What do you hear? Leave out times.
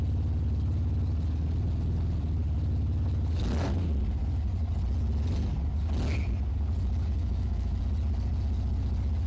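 V6 engine of a 1971 MGB idling cold just after start-up, heard loud from the cabin.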